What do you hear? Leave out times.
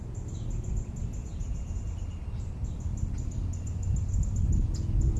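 Field-edge ambience.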